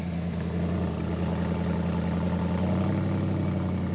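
Bentley Continental GT engine idling steadily, heard at the tailpipes.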